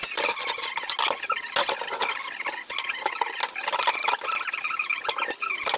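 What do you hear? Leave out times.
Hand tools and a wooden board being handled on a wooden workbench: scattered clicks, taps and light knocks.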